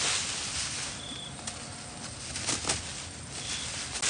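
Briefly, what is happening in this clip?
Rustling and brushing noises in bursts.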